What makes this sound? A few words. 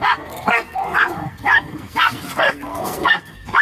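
dog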